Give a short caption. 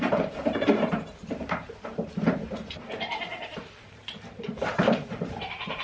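Goats and goat kids bleating, with scuffling and knocks from hooves on a wooden feeder stand.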